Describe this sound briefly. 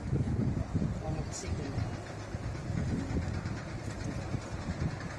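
Wind buffeting the microphone in uneven gusts of low rumble, with people talking indistinctly in the background.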